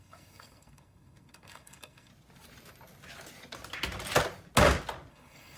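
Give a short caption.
Hard plastic parts of a Shark Ion robot vacuum clicking and knocking as its body shell is handled and fitted back onto the chassis: scattered irregular taps and clacks.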